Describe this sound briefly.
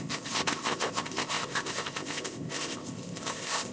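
Plastic stretch wrap being torn and pulled off by hand, crackling in a rapid, uneven run of sharp crackles over a faint steady low hum.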